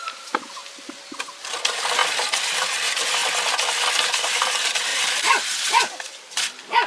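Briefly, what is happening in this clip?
Dog barking in short, scattered yelps, between long stretches of a loud, steady rushing noise.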